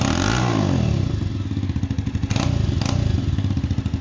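Jawa 42 single-cylinder engine running on a modified exhaust, steady and pulsing, with a quick blip of the throttle about half a second in. Two sharp clicks come a little past halfway.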